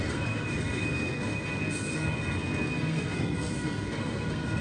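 Union Pacific double-stack container freight train passing close by: a dense, loud rumble of wheels on rail with a steady high squeal held over it.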